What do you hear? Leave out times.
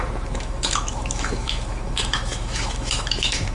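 Scattered small clicks and wet smacks of people eating ice cream: small plastic spoons scraping and tapping in ice cream cups, and lips and mouths on the spoons.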